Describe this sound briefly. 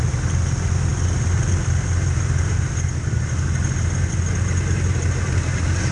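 Off-road vehicle engine running while under way, a steady low drone.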